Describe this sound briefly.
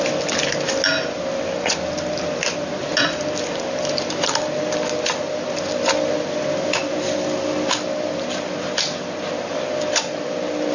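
Hands kneading slime packed with small foam beads (floam) in a glass bowl: irregular sharp clicks and crackles as the beads squeeze and fingers knock the glass, over a steady low hum.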